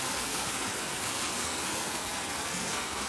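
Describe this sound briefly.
Splashing from many swimmers sprinting front crawl side by side.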